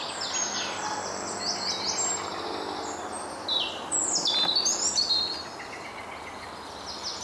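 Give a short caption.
Small songbirds singing.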